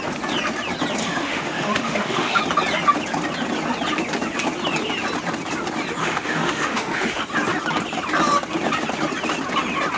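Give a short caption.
A flock of about eight-week-old chickens clucking and cheeping continuously as they feed, many short calls overlapping.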